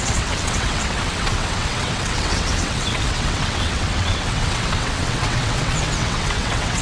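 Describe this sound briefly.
Steady rain falling and pattering, with a few short faint high bird calls now and then.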